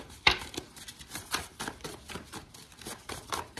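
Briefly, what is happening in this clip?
Cards being handled and shuffled.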